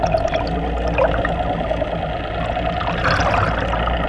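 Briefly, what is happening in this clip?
Muffled underwater sound through a GoPro Hero 3+ waterproof housing: water rushing and gurgling over a steady low rumble, with scattered knocks and clicks.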